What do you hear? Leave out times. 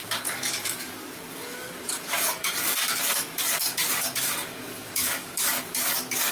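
Hand file scraping in repeated strokes across the edge of a thin metal plate held in a vise.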